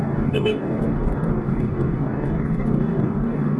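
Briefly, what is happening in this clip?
Motorcycle engine running steadily while riding along a street.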